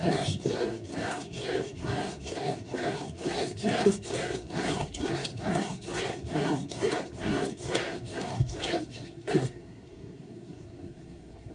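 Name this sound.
knife sharpening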